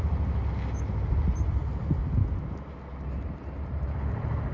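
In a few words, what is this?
truck engine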